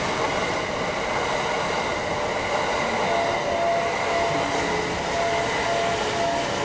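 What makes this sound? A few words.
passenger train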